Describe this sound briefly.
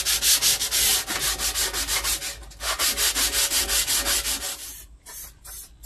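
The rusty table of a Clarke Woodworker scroll saw is scrubbed by hand in rapid back-and-forth strokes.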